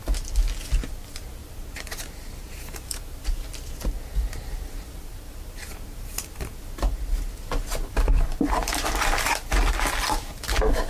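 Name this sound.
foil wrapper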